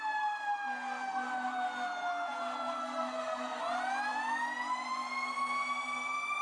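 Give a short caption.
Fire truck sirens as the trucks pass.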